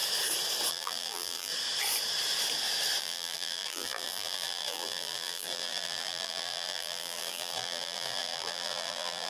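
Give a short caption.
Steady high-pitched insect drone over a constant outdoor hiss.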